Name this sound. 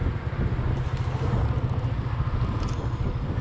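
motorcycle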